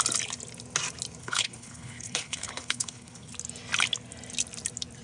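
A metal spoon stirring brothy vegetable soup in a Ninja Foodi cooker pot: liquid sloshing and dripping, with short irregular clicks and scrapes of the spoon against the pot.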